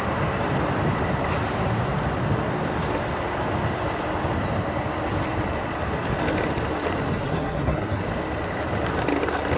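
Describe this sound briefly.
Segway Ninebot Max G2 electric kick scooter riding steadily along a trail: tyre rumble and wind on the microphone, with a faint steady hum underneath.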